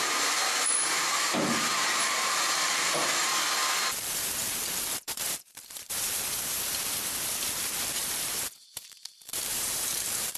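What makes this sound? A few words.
vacuum cleaner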